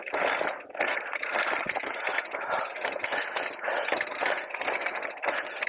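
E-mountain bike riding down a rough, rocky singletrail: tyres scraping and crunching over stones while the bike rattles and clicks, with a few brief high squeaks.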